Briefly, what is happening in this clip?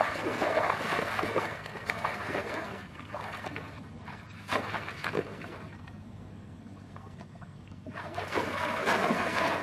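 Shallow muddy water splashing and sloshing as people wade and grope in it by hand. Scattered sharp splashes give way to longer rushes of sloshing.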